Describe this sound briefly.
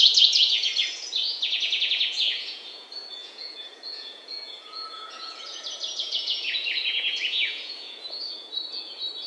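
Songbirds singing.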